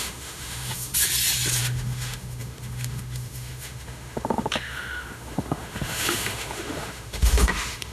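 Handling noises from a small framed solar panel and its cable being turned over and moved about: rustles and light knocks, with one heavier low thump about three quarters of the way through.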